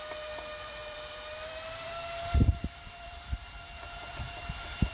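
Delta AFC0612DE 60 mm server fan spinning at high speed with a steady whine; its pitch rises about halfway through as the supply voltage is turned up from 8 to 9 volts. A few dull knocks are heard over it, the loudest about halfway through.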